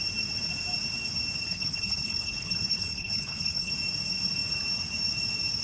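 Insects droning steadily at a high pitch in the trees, over a low rumble.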